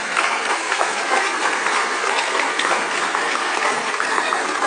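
Audience applauding: many people clapping in a dense, steady spatter.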